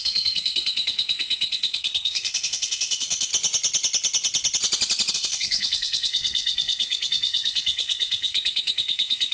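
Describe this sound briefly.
Fischer's lovebird giving a long, unbroken 'ngekek'.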